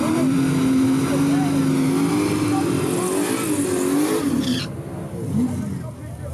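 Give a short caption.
Drag-racing car engines running at a drag strip with crowd voices.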